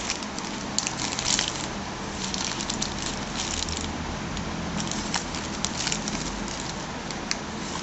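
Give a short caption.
Plastic courier bag crinkling and crackling as fingers pull and tear it open: faint, irregular crackles.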